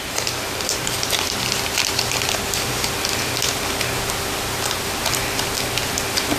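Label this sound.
hands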